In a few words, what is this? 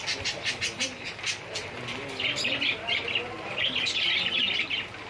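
parakeet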